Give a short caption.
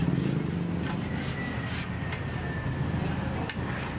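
Metal scraper rasping across a flat-top steel griddle in quick repeated strokes, over a low steady hum.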